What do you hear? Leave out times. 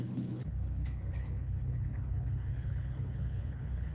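A motor vehicle engine idling with a steady hum.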